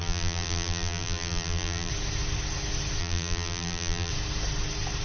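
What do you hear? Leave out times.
Prawns frying in coconut oil in a nonstick pan, turned over with a plastic slotted spatula, over a steady low hum and rumble.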